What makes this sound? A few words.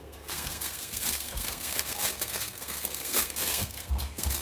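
aluminium foil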